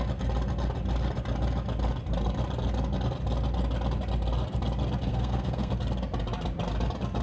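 Powerboat V8 engines idling with a loud, deep, steady rumble, typical of a big offshore boat like the Apache 41 lying at the dock.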